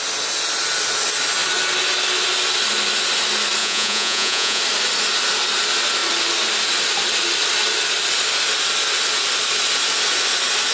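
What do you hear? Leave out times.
Steady hiss from a Bridgeport Torq-Cut TC4G CNC vertical machining centre while its axes home after start-up.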